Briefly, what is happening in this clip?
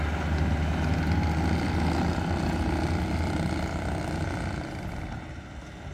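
Bobcat T595 tracked skid steer's diesel engine running steadily while the loader is worked.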